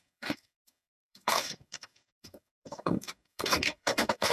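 Clicks and knocks of a Husqvarna 142 chainsaw being handled and turned around on a workbench, thickening into a rapid cluster of knocks over the last second and a half. A brief wavering squeal comes right at the end.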